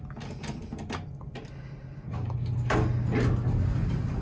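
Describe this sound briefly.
Otis hydraulic elevator running, heard from inside the cab.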